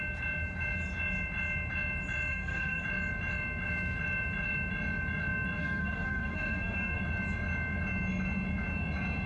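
A railway crossing bell rings steadily over the low rumble of CN freight train A439's approaching diesel locomotive. The rumble grows louder over the last few seconds.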